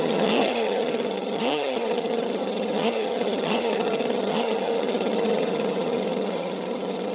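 Chainsaw engine running and being revved repeatedly, the pitch rising and falling about once a second, then holding more evenly for the last few seconds.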